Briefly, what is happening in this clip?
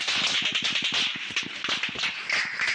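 Gunfire in a firefight.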